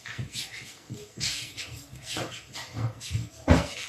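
Felt-tip markers scratching and tapping on paper during colouring, with scattered light knocks on the table, the loudest about three and a half seconds in and near the end.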